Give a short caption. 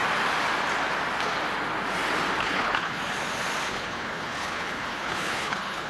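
Ice hockey skates hissing and scraping on the ice as the players skate.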